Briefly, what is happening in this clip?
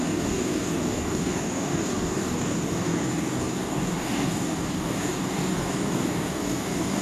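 Rice combine harvester's diesel engine running steadily.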